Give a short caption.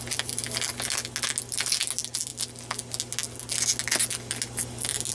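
Foil Pokémon booster-pack wrapper crinkling and tearing as it is peeled open by hand. It makes a dense run of sharp crackles.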